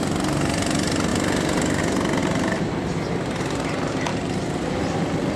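Go-kart engines running steadily as the karts lap the circuit, a continuous rapid small-engine buzz.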